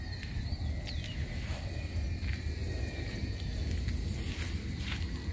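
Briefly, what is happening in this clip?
Insects chirring steadily, a faint high-pitched drone, over a low steady rumble.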